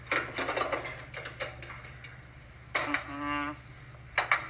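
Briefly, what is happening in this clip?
Coffee vending machine being worked: scattered clicks and knocks of its buttons and mechanism.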